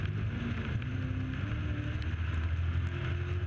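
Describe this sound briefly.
Race truck engine at racing speed, heard from on board: its pitch climbs several times on the straights and falls off into the turns. A steady rushing noise of wind and tyres runs under it.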